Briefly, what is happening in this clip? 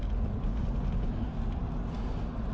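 Riding a bicycle: a steady low rumble of wind on the microphone and tyre noise on the road.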